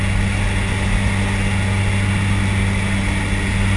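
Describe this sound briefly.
Jump plane's engine drone heard inside the cabin in flight, steady and unchanging.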